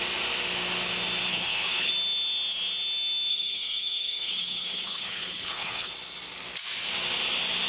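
Table saw running with a steady high whine while a board is ripped along the rip fence, with a single sharp knock about seven seconds in.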